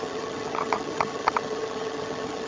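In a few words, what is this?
hum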